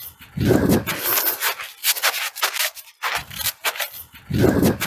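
Rubbing and scuffing handling noise from a microphone carried by someone walking, with footsteps on the road. Two heavier low rumbles come about half a second in and again about four seconds later.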